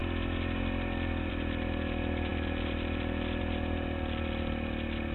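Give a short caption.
ATV engine running as the quad drives through snow.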